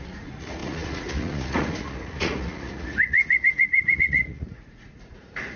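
Racing pigeons cooing in the loft. About halfway through comes a quick run of about nine short, high chirps, the loudest sound here.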